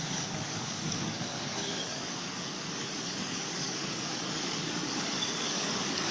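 Heavy rain pouring onto a flooded road: a steady hiss of drops splashing into standing water.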